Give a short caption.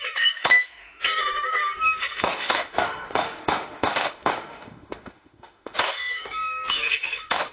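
Pistol shots fired in quick strings at steel targets.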